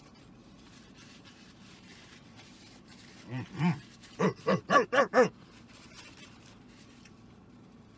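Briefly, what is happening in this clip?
A man humming "mmm" in enjoyment with his mouth full of burger.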